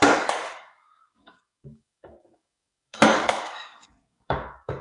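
Cordless Milwaukee pin nailer firing pins into trim molding: two loud sharp shots about three seconds apart, each trailing off over about half a second. Lighter clicks and knocks of the tool being handled and repositioned fall between and after them.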